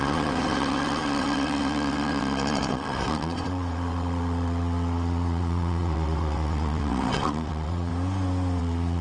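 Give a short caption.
Turbocharged Nissan SR20DET four-cylinder with blast pipes pulling through the revs and dropping off several times as the throttle is lifted or a gear is changed. At each drop the TIAL blow-off valve vents with a short burst, the "choo choo".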